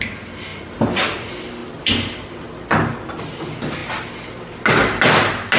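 Collapsible steering shaft stood on a wooden block being knocked down to collapse it, metal struck from above in sharp knocks. A few lighter knocks about a second apart, then three louder blows in quick succession about four and a half seconds in.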